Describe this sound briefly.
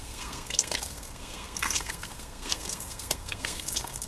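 Hands squeezing and kneading a thick wet paste of gym chalk and coloured powder mixed with water: continual wet squishing with many irregular sharp clicks and pops as the paste is squeezed and pulled apart.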